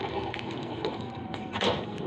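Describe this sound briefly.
Racing pigeons taking off from a loft cage.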